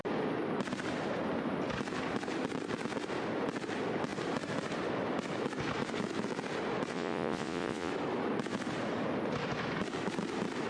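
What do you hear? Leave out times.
Aerial fireworks display.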